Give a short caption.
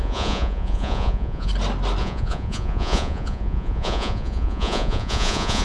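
Semi-trailer landing gear being cranked by hand.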